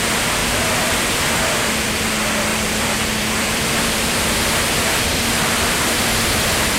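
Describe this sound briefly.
Loud, steady wind rush on an RC plane's onboard camera microphone in flight, with the hum of the Flyzone Seawind's electric motor and propeller underneath.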